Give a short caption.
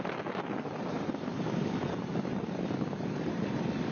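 Wind rushing over a smartphone microphone carried on a moped moving at about 40 mph.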